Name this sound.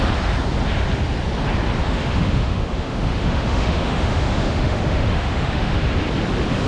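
ocean surf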